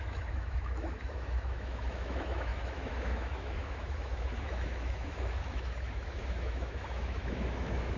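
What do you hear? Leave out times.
Steady rushing water noise, like surf or flowing water, swelling and easing a little, over a low steady hum.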